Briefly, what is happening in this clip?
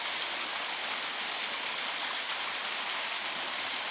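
Steady rush and splash of churned water in a koi pool, its surface broken up with white foam.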